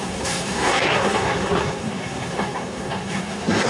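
Handling noise of an acoustic guitar being lifted and settled onto the lap: soft knocks and rustles, with a sharper knock just before the end, over a faint steady hum.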